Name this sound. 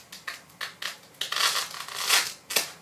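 plastic wrap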